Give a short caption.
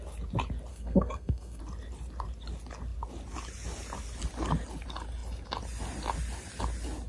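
A border collie chewing and crunching on something hard, with irregular sharp crunches coming in quick succession.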